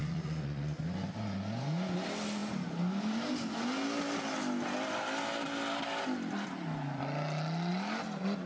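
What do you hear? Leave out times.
Off-road trial 4x4 engines revving up and down under load as the vehicles climb and crawl through the course.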